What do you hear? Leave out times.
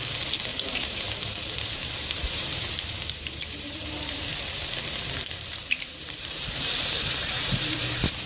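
Steady sizzle of rice cooking in a steel pot over a high flame as its last moisture cooks off, with a few faint clicks scattered through it.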